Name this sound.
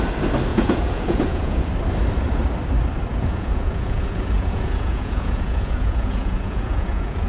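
train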